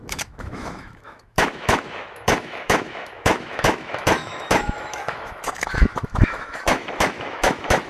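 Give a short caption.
Rapid pistol fire from a 1911-style single-stack pistol during a timed stage run: dozens of shots, often in quick pairs, with steel targets ringing when hit.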